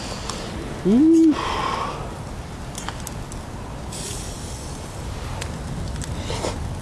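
Charcoal crackling faintly under a grill, with a few light clicks. About half a second in comes a short rising hum from a man's voice.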